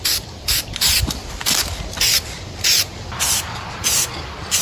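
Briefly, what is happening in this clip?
Aerosol spray-paint can hissing in bursts: a few longer sprays.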